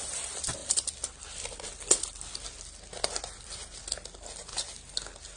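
Plastic packing wrap crinkling and a cardboard box rustling as a parcel is unpacked by hand, with scattered sharp crackles and a few louder snaps.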